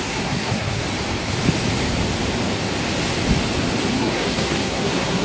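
A steady rush of wind and water noise. Twice, low gusts thump against the microphone.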